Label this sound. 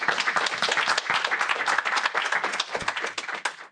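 audience applause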